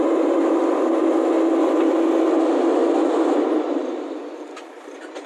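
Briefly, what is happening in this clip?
JCB backhoe loader running as it digs soil, with engine and hydraulic noise and the bucket scraping earth.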